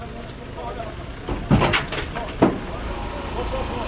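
Heavy wooden furniture being handled and dropped: a cluster of loud knocks and clatter a little under two seconds in, then one sharp knock just after, over a background of people talking.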